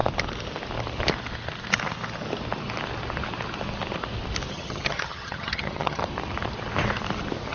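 Steady rain falling on a pond's surface, with scattered sharp ticks throughout.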